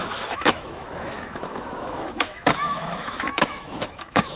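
Skateboard wheels rolling on concrete, broken by several sharp clacks of the board. In the second half a thin, higher-pitched whine runs under the rolling, typical of titanium trucks grinding a metal ledge edge.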